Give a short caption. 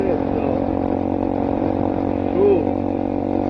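Single-cylinder four-stroke engine of a 125cc SSR pit bike running under way at a steady cruising speed. Its pitch slowly rises as it pulls.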